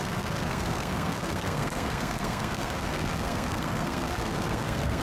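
Wind buffeting the microphone, an uneven low rumble under a steady hiss, with scattered faint ticks like raindrops in the wet weather.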